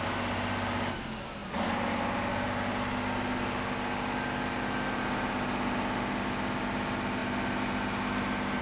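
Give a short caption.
Diesel engine of a Tatra 8x8 trial truck working hard under load as it pulls through mud and up a bank. The revs hold high and steady, with brief drops a few times.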